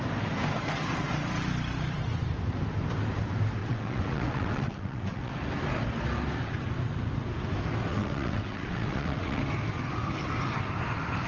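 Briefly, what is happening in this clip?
Steady road traffic passing close by.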